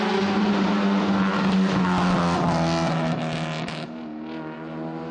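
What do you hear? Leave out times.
Car engines revving hard as they pass along a street, the exhaust note rising and falling in pitch through the gear changes.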